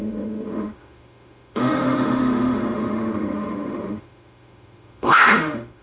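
Small dog growling while guarding its chew from a budgie, in two long growls with a silent pause between. Near the end comes one short, sharp, loud sound as the dog lunges.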